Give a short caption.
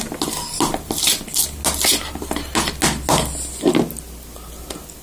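A utensil beating cream cheese and melted chocolate in a bowl, knocking and scraping against the bowl in quick, irregular strokes.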